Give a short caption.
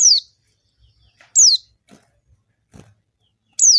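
Female white-eye (pleci) calling.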